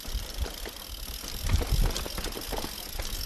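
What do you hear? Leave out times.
Yeti mountain bike rolling fast over a rocky red-dirt singletrack: tyres on dirt and loose stones, with the bike rattling and thudding over bumps, several hard knocks along the way.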